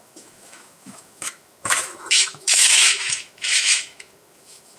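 A handful of short clattering, rustling noises from decorative items being moved and set down on a pile, the loudest about three seconds in.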